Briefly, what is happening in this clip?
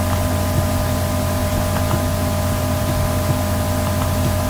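Steady electrical hum with background hiss, a few very faint ticks over it.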